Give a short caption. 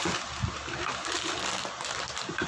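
Metal food cans clinking and knocking against each other as they are moved around in a cardboard box.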